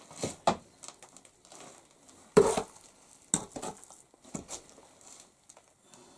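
Trowel scooping and scraping wet clay mortar in a metal basin, with a series of short scrapes and knocks against the basin; the loudest comes about two and a half seconds in.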